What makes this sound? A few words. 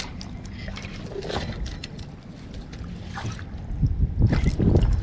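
footsteps on boat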